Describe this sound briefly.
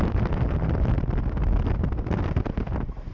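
Heavy wind buffeting the microphone held out of the window of a moving truck, with low rumbling road noise.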